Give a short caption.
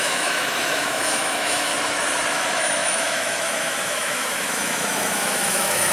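Turbine-powered radio-controlled scale Bell 206B JetRanger III helicopter in flight: a steady high turbine whine over the rotor and engine noise.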